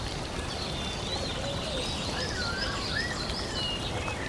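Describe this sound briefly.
Small birds chirping in a string of short, high calls over a steady background hiss, like a nature ambience bed.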